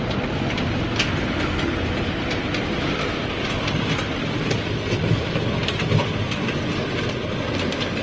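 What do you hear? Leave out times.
Model railway freight train running past: the wheels of kit-built pre-grouping goods wagons rattling along the track with a steady patter of small clicks over rail joints and pointwork.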